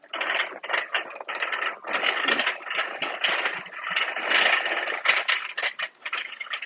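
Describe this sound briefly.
Shopping cart being pushed along a hard store floor.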